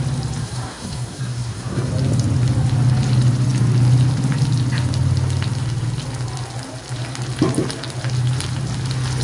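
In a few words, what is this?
frying meat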